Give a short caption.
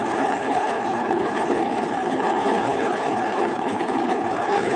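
Electric ice cream maker running, its motor turning the paddle through the sherbet mix with a steady mechanical hum.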